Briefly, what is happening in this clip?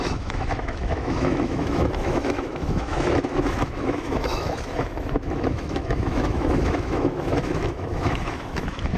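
Loud, gusty wind buffeting the microphone on a sailboat, mixed with water rushing along the hull. It is a continuous rumble without breaks.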